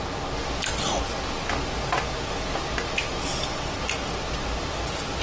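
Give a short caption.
Close-miked eating sounds.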